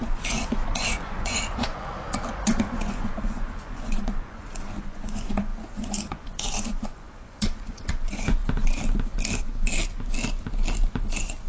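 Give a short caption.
A hand screwdriver driving screws into a metal graphics-card heatsink, with runs of quick light clicks and metal handling noise.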